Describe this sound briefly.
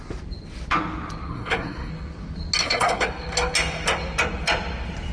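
Hand wrench working the roll-gap adjusting bolt on a Hesston 9300-series disc header's conditioner rolls: irregular runs of sharp metal clicks and clinks as the wrench is worked round the bolt. One full turn sets the roll gap by a sixteenth of an inch.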